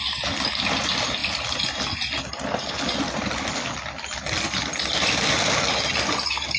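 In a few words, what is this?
water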